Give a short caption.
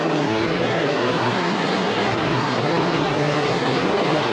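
Dirt modified race cars' V8 engines running hard around a dirt track, a loud continuous drone whose pitch rises and falls as the cars accelerate and pass.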